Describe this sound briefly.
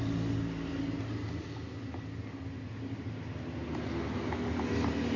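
A motor engine running steadily, its low pitched note holding level throughout.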